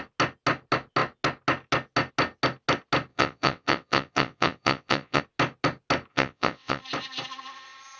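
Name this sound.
hammer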